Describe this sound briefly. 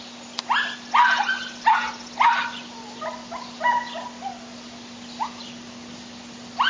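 Six-week-old Labrador retriever puppies yipping and barking in play.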